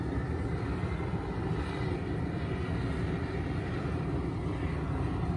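Propane jet burner under a large boiling stock pot, running with a steady, low rushing noise.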